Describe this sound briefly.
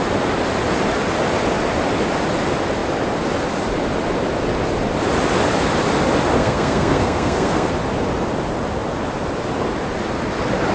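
Heavy storm surf breaking over rocks in a steady rush, with gale wind buffeting the microphone.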